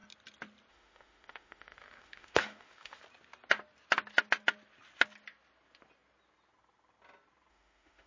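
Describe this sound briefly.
Full aluminium beer cans bursting and crumpling under a car tyre. Sharp cracks and pops come in quick clusters with short pauses between, as one can after another gives way.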